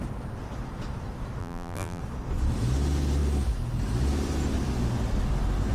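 Car engine and tyre noise heard from inside the cabin while driving slowly, getting louder about two and a half seconds in. A single sharp click about one and a half seconds in.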